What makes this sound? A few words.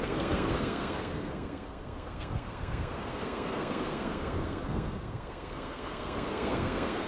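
river waves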